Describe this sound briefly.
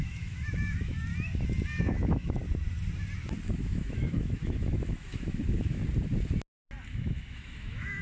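Birds calling in short rising and falling cries over a loud, steady low rumble of outdoor noise.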